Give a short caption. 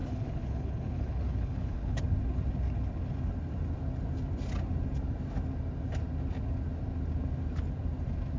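Car engine and road noise heard from inside the cabin, a steady low rumble.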